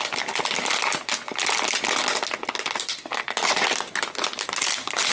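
Foil blind-box pouch crinkling and tearing as it is pulled open by hand along its tear strip: a dense, continuous crackle with brief lulls.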